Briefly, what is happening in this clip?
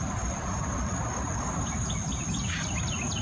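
Crickets trilling steadily in one high unbroken tone over a low, steady rumble.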